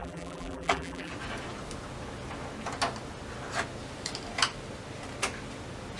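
A few sharp, irregular clicks and light taps, about six in all, as the optical sheets and metal frame of an LCD TV's backlight assembly are handled and pressed into place by hand.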